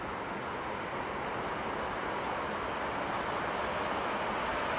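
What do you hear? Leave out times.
Newag Impuls 36WEa electric multiple unit approaching from a distance: a soft rumble of wheels on the rails that grows steadily louder. A few faint, high, short bird chirps are heard over it.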